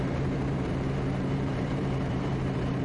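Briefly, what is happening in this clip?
Quest Kodiak's turboprop engine and propeller running steadily in flight, a constant even drone.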